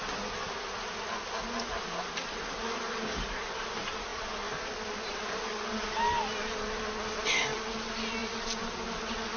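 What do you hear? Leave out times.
A crowd of honey bees buzzing steadily as they fly around and crawl over a feeding tray.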